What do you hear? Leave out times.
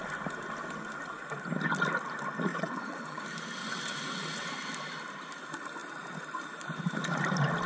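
Scuba diver breathing through a regulator underwater.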